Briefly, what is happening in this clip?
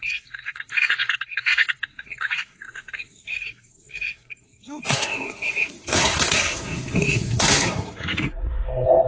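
Rapid, repeated duck calling.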